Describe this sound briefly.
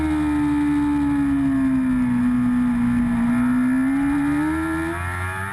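Racing motorcycle engine at high revs, heard from on the bike.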